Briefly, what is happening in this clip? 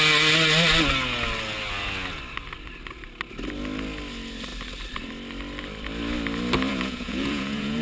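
Enduro dirt bike engine heard close up from on board, revving up and down as the throttle is worked on a rough climb.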